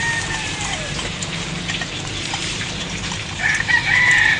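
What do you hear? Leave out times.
Roosters crowing repeatedly in the background, about six calls, with chicken clucking, over a steady low hum.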